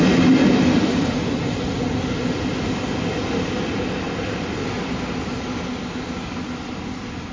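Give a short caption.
EF65 electric locomotive passing at low speed, its running noise growing as it approaches.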